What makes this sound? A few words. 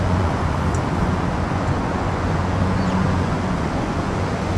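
background noise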